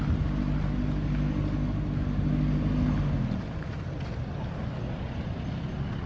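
A motor engine running steadily at a constant low hum, which cuts off about halfway through, leaving a steady outdoor noise.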